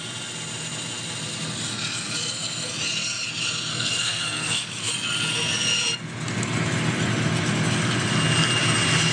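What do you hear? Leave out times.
Bandsaw blade cutting through a wooden spoon blank.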